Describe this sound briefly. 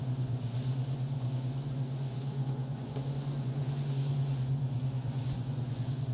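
Yamaha outboard engine running steadily at cruising speed as the boat travels fast over open water. A constant drone is mixed with the rush of wake and spray.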